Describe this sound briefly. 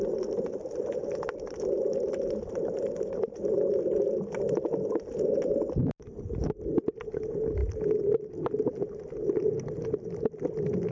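Underwater sound picked up by a submerged camera: a steady muffled rush of moving water with fine crackling.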